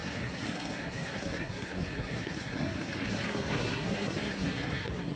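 Motorcycle under way at speed: a steady mix of engine and road noise with wind rushing over the microphone.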